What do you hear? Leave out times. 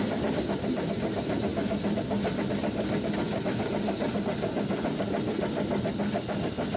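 Baldwin WD778 narrow-gauge 4-6-0 tank steam locomotive heard close up from the footplate: steam hissing.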